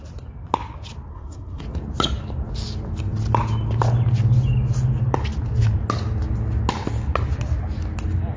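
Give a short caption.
Pickleball paddles hitting the hollow plastic ball during a rally.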